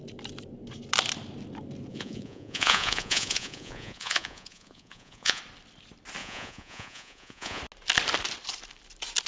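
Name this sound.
crunching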